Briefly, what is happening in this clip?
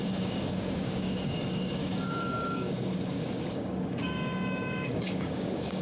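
City bus running, heard from inside the cabin as a steady low drone.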